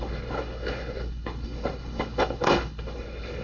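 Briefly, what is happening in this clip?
Screwdriver backing a screw out of the Mitsubishi EX240 projector's plastic top casing: a few sharp clicks and taps of the tool and screw against plastic.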